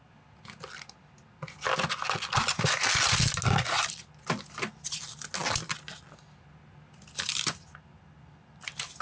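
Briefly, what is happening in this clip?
Packaging of a building-block minifigure set being torn open.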